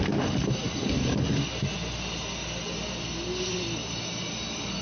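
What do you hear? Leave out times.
Knocks, clicks and rattles of a portable FM radio's plastic case and circuit-board chassis being handled and lifted apart on a wooden bench. The handling noises come in clusters.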